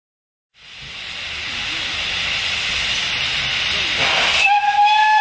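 1931 Sentinel steam bus hissing loudly as it blows off steam, starting about half a second in. About four and a half seconds in, its steam whistle sounds one steady note.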